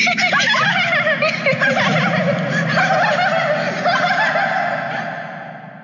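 A group of children laughing and chattering all at once, fading out over the last two seconds.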